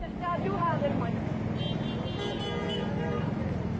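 Street ambience: people talking, then a vehicle horn sounds as one held tone for about a second and a half, over a steady low traffic hum.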